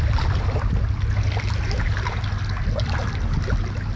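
Small waves lapping and trickling against shoreline rocks, with scattered little splashes, over a low steady wind rumble on the microphone.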